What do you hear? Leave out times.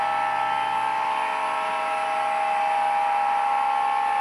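Model diesel locomotive's onboard sound system sounding one long, steady multi-chime air horn blast.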